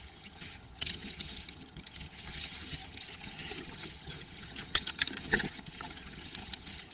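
Dry twigs and woodland debris crackling and snapping, in irregular cracks and knocks with a few louder snaps between four and a half and five and a half seconds in.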